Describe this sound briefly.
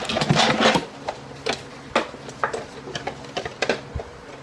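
Thin milk-jug plastic, heat-formed over a resin skull, crinkling and crackling as it is worked loose and pulled off.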